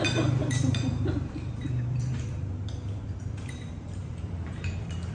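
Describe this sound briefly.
Metal spoons clinking against small eating bowls as several people eat.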